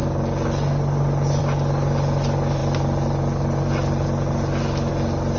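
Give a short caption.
Medical oxygen concentrator's compressor running with a steady low hum, feeding oxygen to a propane-oxygen welding torch that is in use.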